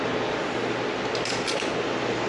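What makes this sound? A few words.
cookie scoop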